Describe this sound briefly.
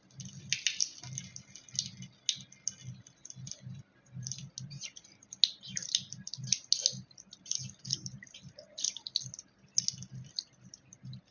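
Cat lapping water from a trickle at a tap, a rapid run of small wet clicks, with water dripping into a ceramic sink.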